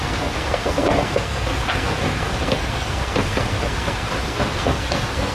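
Scattered light clicks and taps of hands working a boat's battery hold-down, tightening it down over the battery, against a steady low background noise.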